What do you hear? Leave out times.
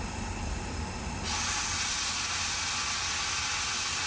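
Locomotive running with a low rumble.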